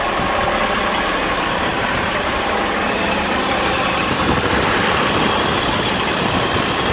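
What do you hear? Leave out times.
Diesel engine of a Dennis Elite 2 refuse truck idling steadily.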